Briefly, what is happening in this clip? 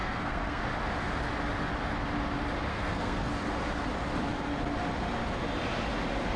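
Train running through the station: a steady, even rumble of wheels on rail.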